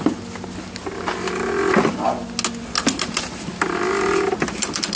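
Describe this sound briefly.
Ratchet of a click-type torque wrench clicking in quick runs as it is swung back and forth, tightening the oil filter housing cap, with short scraping sounds between the runs. The wrench has not yet reached its 24 N·m setting.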